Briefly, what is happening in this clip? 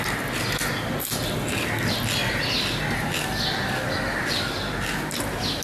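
Close-up eating sounds of a person eating mutton biryani by hand: chewing and wet lip smacks, with fingers mixing rice on the plate. Irregular sharp smacks, a few noticeably louder than the rest.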